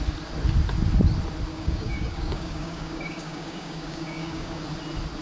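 Swarm of giant honey bees buzzing around their open comb, a steady hum, with a louder low rumble between about a half and two seconds in.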